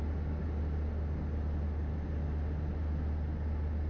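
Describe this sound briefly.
Cabin noise of a De Havilland Canada DHC-6-300 Twin Otter in flight: its Pratt & Whitney PT6A turboprop engines and propellers give a steady, loud, low drone, heard from inside the cabin.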